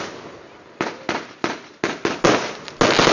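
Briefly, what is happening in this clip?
J-Fireworks consumer firework battery firing: a dense, rapid string of launches and bursting bangs.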